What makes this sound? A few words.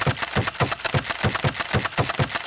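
shotgun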